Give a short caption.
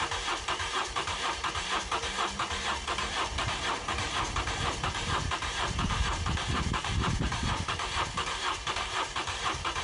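BMW R1100GS's air/oil-cooled boxer twin starting for the first time after four years laid up.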